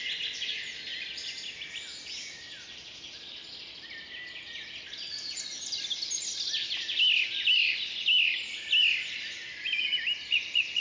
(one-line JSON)
{"title": "Beselich Niedertiefenbach, Ton - pond in forest, morning birds chorus", "date": "2010-06-03 06:00:00", "description": "pond in forest, early morning, bird chorus, distant churchbells from two villages, a plane.", "latitude": "50.45", "longitude": "8.15", "altitude": "251", "timezone": "Europe/Berlin"}